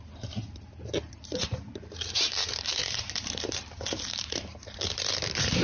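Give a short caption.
Plastic shrink-wrap on a cardboard box being pierced with a ballpoint pen and torn off, crinkling and tearing in several irregular bursts with short pauses between.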